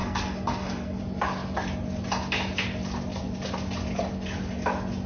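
A spoon clinking and scraping against a stainless-steel mixing bowl as a thick seasoning paste is stirred: short irregular clinks, about two a second, over a faint steady hum.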